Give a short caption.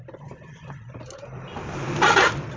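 Metal knocks and clinks as the parts of a starter motor are handled and fitted together on a workbench.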